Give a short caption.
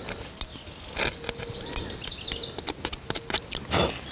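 Knife blade of a Leatherman Free P4 multitool whittling a green wooden stick: irregular scraping cuts and sharp clicks, a few strokes much louder than the rest. Small birds chirp in the background.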